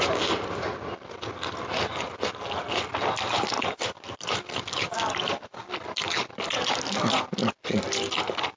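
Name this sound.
eating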